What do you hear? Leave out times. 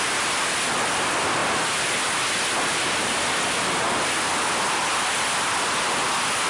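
Loud, steady wind noise blasting the microphone during a tandem skydive freefall.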